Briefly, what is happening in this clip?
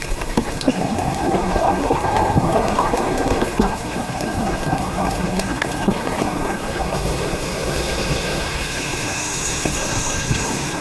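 Underwater sound picked up by a diving camera: steady, muffled water noise with bubbling and gurgling swells and many scattered faint clicks.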